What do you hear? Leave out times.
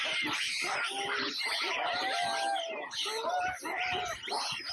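A troop of baboons calling: many short overlapping calls in quick succession.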